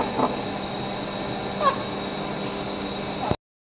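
Steady hum of a running biomass boiler plant, with a constant high whine, and a short squeak that falls in pitch about two seconds in. The sound cuts off suddenly about three and a half seconds in.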